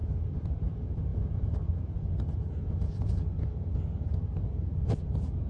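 Steady low rumble of an idling truck engine, with scattered faint clicks and one sharper click near the end.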